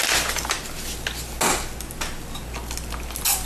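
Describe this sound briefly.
Close-miked eating of fast food: chewing and handling food, heard as irregular crackling noise and sharp clicks.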